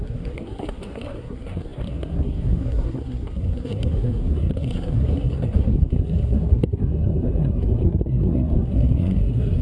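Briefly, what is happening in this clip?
Wind buffeting the microphone of a helmet camera on a fast mountain-bike descent, mixed with the knocks and rattle of the bike and its tyres on a rough dirt trail.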